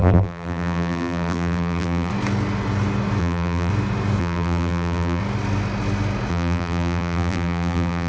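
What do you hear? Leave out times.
Carrier outdoor air-conditioner condenser unit running: a steady electrical hum from its compressor and fan motor.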